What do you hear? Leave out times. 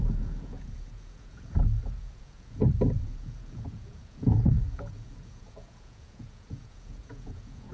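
Edon TS515 sculling boat being rowed: the oars dip and pull through the water with splashes and dull knocks at uneven intervals, a few strokes louder than the rest.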